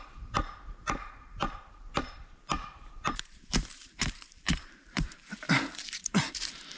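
Hatchet chopping into a wooden pole, a steady run of about a dozen sharp blows at roughly two a second, stopping about six and a half seconds in.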